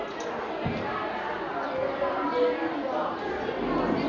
L'Aquila, Scuola media Mazzini - 2017-05-22 04-Scuola Mazzini
ripresa a una distanza di 5/10 metri dalle finestre dalle aule della Scuola Mazzini, L'Aquila
L'Aquila AQ, Italy, 22 May 2017